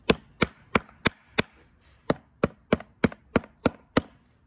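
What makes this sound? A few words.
tapping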